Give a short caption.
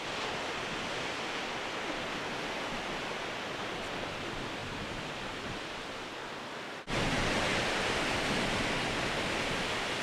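Steady rushing of wind and breaking surf. The noise drops and jumps abruptly a few times, with a stronger low rumble in some stretches.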